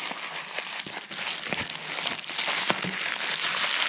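Plastic bubble wrap crinkling and crackling as it is folded and pressed by hand around a wooden bowl, a dense rustle full of small sharp crackles.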